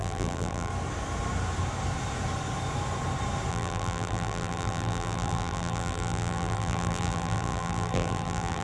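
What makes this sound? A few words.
machinery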